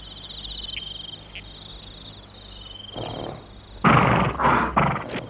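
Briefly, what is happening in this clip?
Crickets chirping in quick pulses.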